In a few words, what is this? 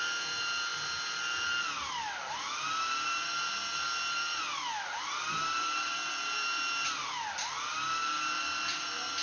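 power tool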